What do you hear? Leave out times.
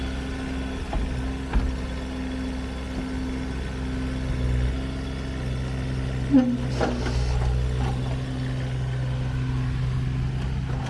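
Kubota KX016-4 mini excavator's three-cylinder diesel engine running steadily.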